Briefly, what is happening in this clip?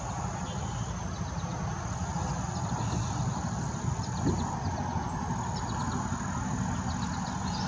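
Summer marsh ambience.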